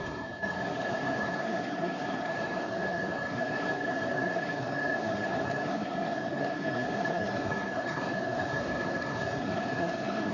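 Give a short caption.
Helicopter in flight heard from inside the cabin.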